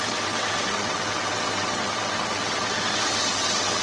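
Machine spinning a Jaguar XK140 crankshaft while a 240-grit abrasive strip is held against a journal: a steady hiss over a constant motor hum. This is the final polishing stage, taking the marks off the journal.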